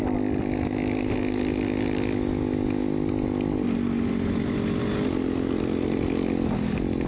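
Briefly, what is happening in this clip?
Pit bike's single-cylinder engine running under way, the revs dipping and climbing back again several times as the rider shifts and works the throttle.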